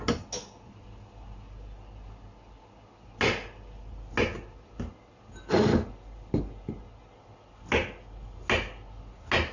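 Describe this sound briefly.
Kitchen knife chopping a banana against a plastic cutting board.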